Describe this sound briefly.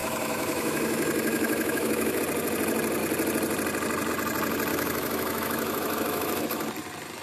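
Jigsaw (Bosch PST 800 PEL) sawing a slot in an acrylic glass panel, the blade cutting steadily.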